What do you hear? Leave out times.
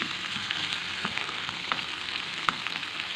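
Chopped tomatoes frying in hot oil with whole spices in a metal kadhai: a steady sizzle, with the clicks and scrapes of a steel spoon stirring against the pan.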